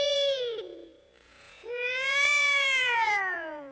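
A child's voice making two long, drawn-out calls. The first is short and falls in pitch; the second, about two seconds long, rises a little and then slides down.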